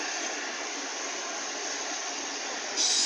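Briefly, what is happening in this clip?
Container freight train's wagons passing over a railway bridge: a steady clatter and hiss of wheels on rail.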